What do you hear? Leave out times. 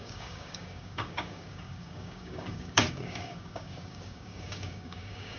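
Scattered clicks and knocks of tools and metal parts being handled while a furnace's panel and wiring are put back together.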